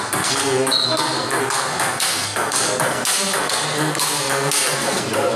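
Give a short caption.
Table tennis rally: the ball clicking sharply off the bats and the table in a quick, steady series of hits, with voices talking in the background.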